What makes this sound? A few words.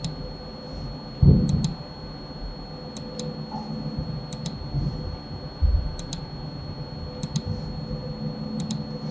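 computer mouse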